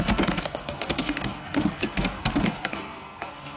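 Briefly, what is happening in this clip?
Computer keyboard being typed on, keys clicking in quick irregular runs with short pauses between them.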